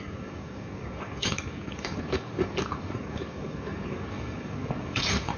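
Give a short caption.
A person chewing steamed vegetables.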